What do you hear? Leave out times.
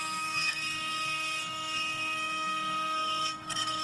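CNC router spindle running with a steady high whine while its bit carves a wooden blank turning on the rotary axis, the cutting noise fluctuating as the bit bites into the wood.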